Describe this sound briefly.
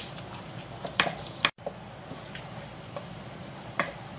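Boiled split red lentils being mashed with a wooden dal masher in a pressure cooker: soft squishing, with a few sharp knocks of the wood against the pot over a steady low hum.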